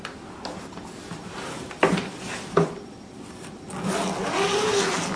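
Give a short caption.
Unpacking handling noise: foam packing pieces pulled off and a padded fabric solar-panel case set down on carpet, with several sharp knocks.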